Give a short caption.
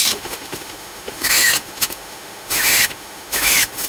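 Workshop handling noises: a few sharp knocks early on.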